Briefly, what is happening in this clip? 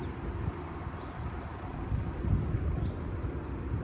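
Wind rumbling on the microphone, with small birds singing.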